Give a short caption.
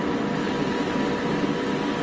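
Hammer blows on a sword blade over the anvil in four short groups of two to eight strikes, each ringing sharply, over a steady droning background.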